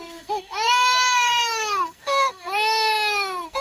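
Toddler crying: two long wails broken by short gasping cries.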